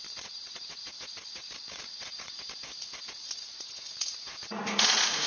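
MIG welder laying a fillet weld along a body seam: the arc crackles rapidly, then switches to a much louder, steady hissing sizzle about five seconds in.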